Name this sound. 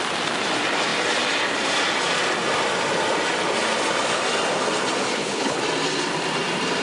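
rain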